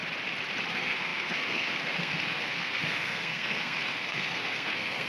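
Steady rushing of a small mountain stream running over rocks.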